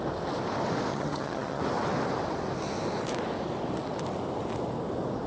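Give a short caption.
Ocean surf washing up the beach and around the feet, a steady rush that swells and falls away with each wave.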